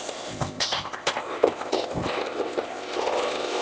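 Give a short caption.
Skateboard wheels rolling loudly over smooth concrete, broken several times by sharp clacks of the board popping and landing, with grinds along metal rails.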